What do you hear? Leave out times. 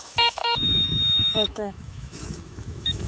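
Metal detector signalling a target.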